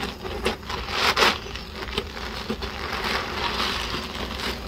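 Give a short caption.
A large sponge being squeezed, pressed and lifted in a basin of foamy Comet cleaning suds.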